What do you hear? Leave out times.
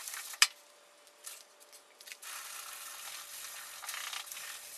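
Hand sanding of cured metal glaze finishing putty on a steel car quarter panel with a sanding block and 150-grit sandpaper: a steady, hissy scratching in strokes, with brief pauses.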